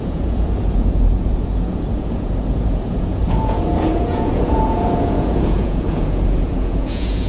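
China-built MTR Tuen Ma Line C-train electric multiple unit pulling into the platform and braking to a stop, a steady low rumble from wheels and motors. About halfway through, a short two-note tone sounds twice, and near the end a sudden loud hiss of air starts as the train halts.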